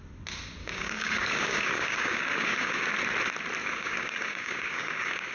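Audience applause breaks out about half a second in and swells within a second, then carries on steadily with single sharp claps standing out.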